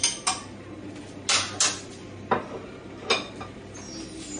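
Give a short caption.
Dishes and cutlery clinking as food is plated: a quick run of about eight light clinks.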